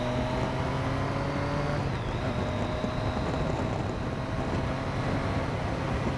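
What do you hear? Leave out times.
Motorcycle engine blipped up and down a couple of times.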